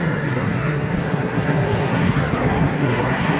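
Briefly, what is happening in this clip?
Steady, even rumble and hum of an electric railway station with city noise behind it, where an electric locomotive stands at the platform with its train; nothing starts or stops.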